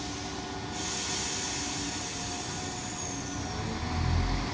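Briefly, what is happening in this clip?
Class 172 diesel multiple unit starting to pull away.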